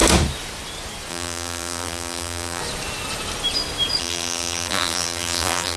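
A single loud, heavy thud at the very start, fading within half a second, then faint outdoor background with a few faint high chirping calls and footsteps on gravel near the end.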